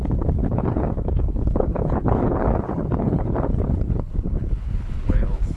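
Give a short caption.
Wind buffeting an action camera's microphone on a sailboat under way at sea.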